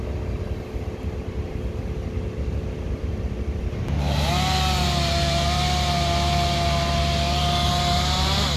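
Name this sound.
chainsaw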